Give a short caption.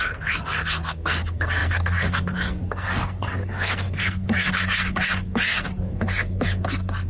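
Repeated short scraping and rubbing strokes of a flexible plastic dough scraper and a hand across a floured tabletop, working flour in under a ball of bread dough.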